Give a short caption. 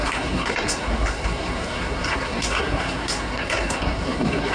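Light rain falling.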